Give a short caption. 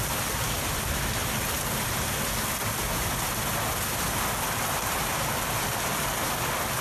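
Torrential rain pouring down in a steady, heavy downpour, hissing evenly on roofs, lawns and pavement.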